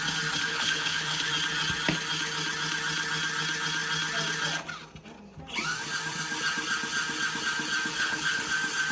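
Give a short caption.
Mini portable folding washing machine's small motor running its wash cycle in long runs, breaking off briefly and starting again several times.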